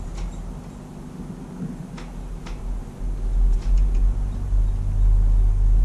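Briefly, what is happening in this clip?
Ride on an open double chairlift: a steady low rumble of wind on the camera and the moving lift, with a few faint clicks.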